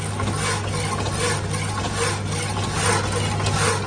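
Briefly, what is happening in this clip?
Power hacksaw machine sawing through an iron bar under a water-coolant drip.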